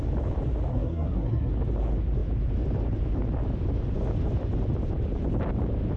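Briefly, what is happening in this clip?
Wind buffeting the microphone aboard a ferry under way, a steady heavy rumble mixed with the rush of water, with a few brief louder gusts.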